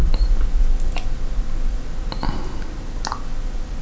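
A few faint, scattered clicks and taps, about half a dozen spread unevenly, with a low thump right at the start.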